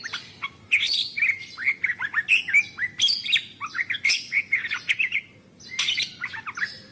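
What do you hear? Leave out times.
Small Australian pet parrots chattering together: a dense stream of quick, high chirps and warbling calls, broken by short lulls.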